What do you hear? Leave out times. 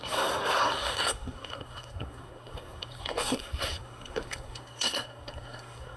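Close-up eating sounds: chewing, with scattered small clicks of chopsticks scraping and tapping a plastic bowl.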